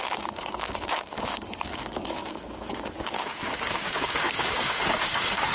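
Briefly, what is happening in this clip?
Fanatic Falcon slalom windsurf board planing fast over chop: the hull slaps and rattles across the waves while strong wind buffets the camera microphone.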